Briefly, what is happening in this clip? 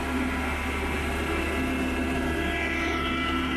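Machinery running steadily.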